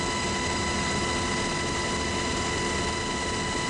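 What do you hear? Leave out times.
Helicopter in flight, heard from inside the cabin: a steady, loud drone of rotor and turbine noise with a constant high whine running through it.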